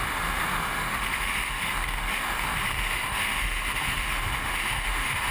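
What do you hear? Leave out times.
Steady wind and road noise of a car driving at highway speed, an even rushing with a low rumble underneath.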